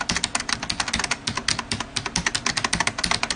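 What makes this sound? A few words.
keyboard typing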